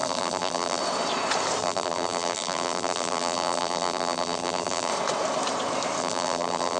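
Fishing boat's engine running steadily: an even hum with a faint high whine above it, and a few light clicks.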